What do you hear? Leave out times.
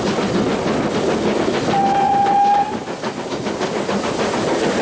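Steam train under way.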